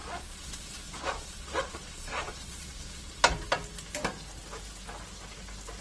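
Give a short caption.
Frozen peas, onion and garlic sizzling in hot oil in a non-stick wok.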